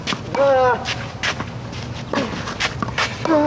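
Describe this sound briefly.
Tennis rally on a hard court.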